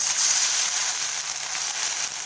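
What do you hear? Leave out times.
Water poured into a hot wok of browned shallots, garlic and lemongrass frying in oil, sizzling loudly as it hits the oil.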